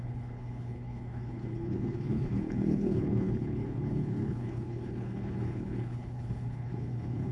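Benchtop vortex mixer running in touch mode with a plastic tube of natto and sterile water pressed onto its cup: a steady low motor hum that grows louder and rougher about one and a half seconds in as the tube's contents are whirled into a suspension.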